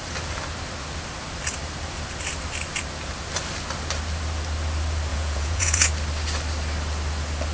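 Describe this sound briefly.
Scissors cutting carefully around a small patch of thin cotton fabric backed with double-sided tape, giving short scattered snips.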